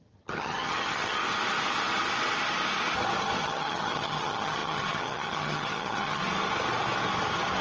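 Cuisinart Elemental food processor's motor switching on about half a second in and running steadily, its chopping blade grinding peanuts into peanut butter.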